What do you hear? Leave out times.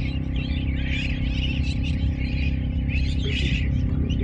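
Many birds calling at once, a dense run of short, overlapping chirps with no steady rhythm, over a steady low hum.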